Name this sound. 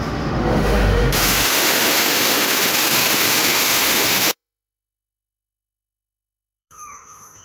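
noise, crickets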